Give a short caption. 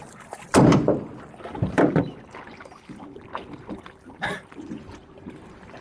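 Hammer blows on the bent bowsprit of an aluminium boat, knocking it back into shape before welding.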